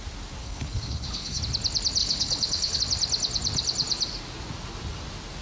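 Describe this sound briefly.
A songbird's trill.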